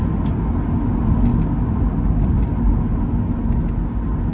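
Steady low rumble of tyres and engine inside the cabin of a moving car.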